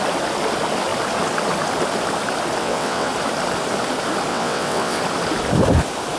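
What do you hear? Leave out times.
Water of a rocky forest stream running over stones, a steady rush.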